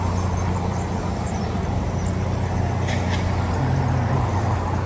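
Steady low hum of a motor vehicle engine running, over road traffic noise, with a couple of light clicks about three seconds in.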